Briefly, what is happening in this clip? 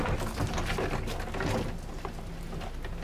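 Irregular crunching and crackling of sandalled footsteps on gravel, with light knocks and rustles of gear being handled on the boat cart.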